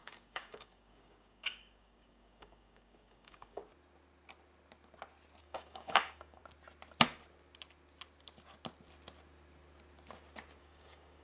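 Irregular light clicks and taps of small hard parts being handled, with two sharper knocks about six and seven seconds in.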